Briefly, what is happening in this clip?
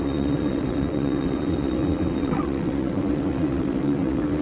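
Steady whirring drone of a running laser welding machine and its cooling equipment, with a low humming tone held throughout.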